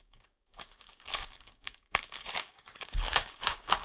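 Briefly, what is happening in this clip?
Plastic trading-card pack wrapper crinkling and tearing as a pack is opened.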